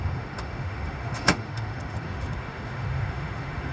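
Steady low rumble of outdoor vehicle noise, with one sharp click about one and a half seconds in as a pickup truck's bed cover is handled.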